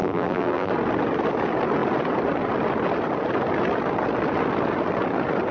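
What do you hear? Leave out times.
Steady roar of strong wind and rough sea, with wind buffeting the microphone.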